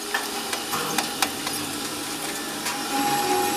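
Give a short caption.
Raimondi tower crane's electric drive motors whining as heard in the operator's cab.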